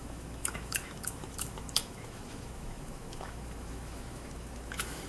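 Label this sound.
mouth sounds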